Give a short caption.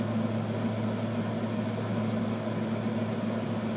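A steady low hum with an even hiss behind it.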